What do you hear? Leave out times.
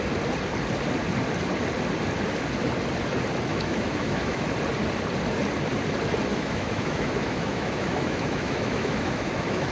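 Shallow river flowing steadily over stones: an even, unbroken rush of running water.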